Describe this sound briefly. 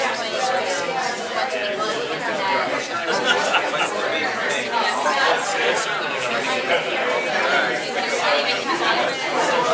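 Chatter of many people talking at once in small groups in a large room, the voices overlapping into a steady murmur with no single speaker standing out.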